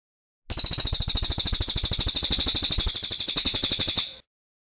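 A bird's loud, high-pitched rattling trill, about a dozen rapid notes a second, starting suddenly about half a second in and cutting off abruptly some three and a half seconds later.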